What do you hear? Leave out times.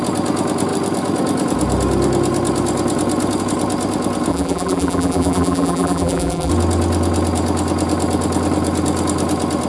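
Domestic sewing machine running steadily at speed during free-motion quilting, the needle stitching in a fast, even rhythm.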